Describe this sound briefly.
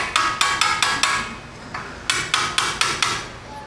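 Hammer tapping on steel at a front steering knuckle, knocking at a cotter pin to get it out.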